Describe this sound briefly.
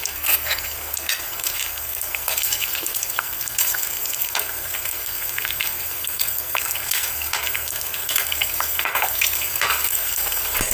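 Minced garlic sizzling and crackling in hot oil in a nonstick frying pan alongside browned ground pork, stirred with a metal spoon that scrapes over the pan.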